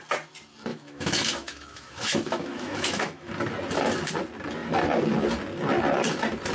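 Two Beyblade spinning tops launched with a ripcord into a plastic stadium, then spinning and clashing: a rasp at the launch, then sharp clacks about once a second as they hit each other and the stadium wall, over a steady whir.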